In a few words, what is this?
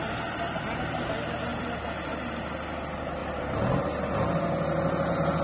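diesel engine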